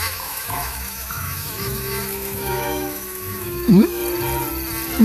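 A buzzing insect like a fly or mosquito flying around, its buzz wavering in pitch, with two louder swooping buzzes about four seconds in and near the end as it passes close.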